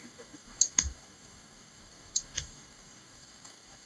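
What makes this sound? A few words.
stylus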